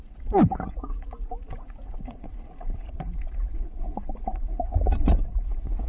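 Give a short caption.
Underwater bubbling and gurgling with scattered clicks and knocks.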